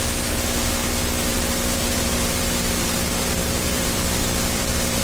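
Steady hiss with a faint low hum underneath, the background noise of an old VHS tape recording.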